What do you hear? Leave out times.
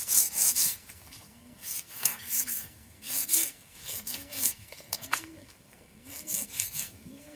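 A knife blade being sharpened on the wet concrete edge of a hand-pump trough.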